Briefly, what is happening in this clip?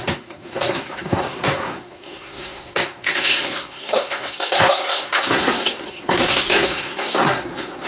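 Plastic and sheet-metal parts of an LCD monitor clicking, scraping and clattering as the plastic bezel frame is pried and pulled off the panel's edges.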